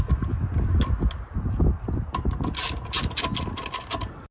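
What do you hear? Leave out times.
Hand socket ratchet clicking in quick runs as it is swung back and forth on a nut.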